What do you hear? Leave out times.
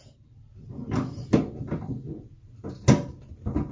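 Channel-lock pliers gripping and turning a sink drain nut: irregular clicks, knocks and scrapes of the jaws on the fitting, in bursts with short pauses.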